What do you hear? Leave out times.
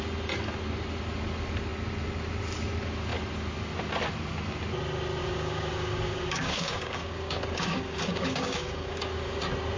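Cat 304 mini excavator's diesel engine running steadily as it digs, with sharp scrapes and clanks from the bucket working dirt and rock.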